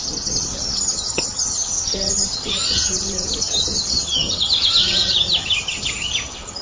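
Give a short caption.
A dense chorus of many songbirds singing at once, with overlapping high chirps and trills and low, repeated notes underneath.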